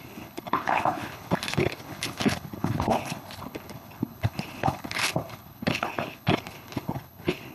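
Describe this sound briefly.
Silicone pop-it fidget toy bubbles being pressed one after another, giving soft, irregular popping clicks.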